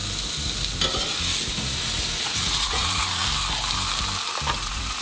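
Ribeye steak frying in hot olive oil in a cast-iron skillet: a steady sizzle, with two light clicks, one about half a second in and one near the end.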